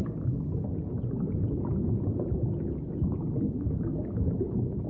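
Deep, steady underwater rumble of churning, turbulent seawater, with faint scattered crackles above it.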